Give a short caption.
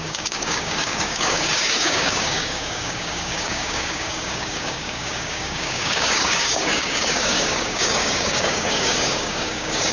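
Rustling and clatter of a fabric bag and loose items being handled during a car search, close to the microphone, over steady background traffic and engine noise.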